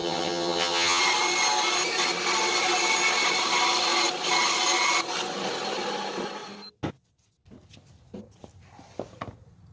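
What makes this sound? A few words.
band saw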